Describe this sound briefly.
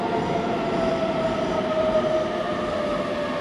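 Keikyu 600 series electric train pulling into an underground station: a loud rumble of wheels and motors.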